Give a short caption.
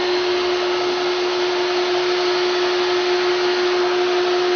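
CNC router's trim-router spindle running with a steady whine alongside a vacuum hose's hiss as it mills aluminium.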